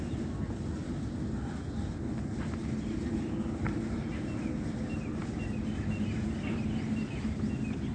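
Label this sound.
bird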